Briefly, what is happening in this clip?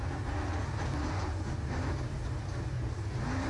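Off-road race truck's engine revving hard.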